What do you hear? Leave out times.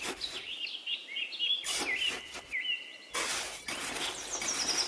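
Small birds chirping and twittering in quick repeated notes.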